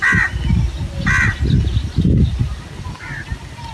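A crow cawing twice, two short harsh calls about a second apart, over a low rumble of wind on the microphone.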